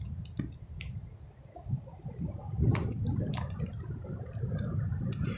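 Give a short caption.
Footsteps squelching on wet, muddy beach sand, with scattered sharp clicks over a steady low rumble of wind and surf.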